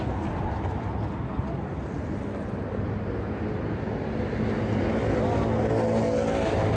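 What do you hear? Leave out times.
City road traffic.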